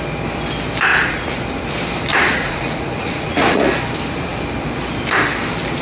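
A kitchen knife slicing through a nori sushi roll and knocking down onto a wooden cutting board, one short knock about every second and a half. The knock about a second in is the loudest, and a double knock comes near the middle.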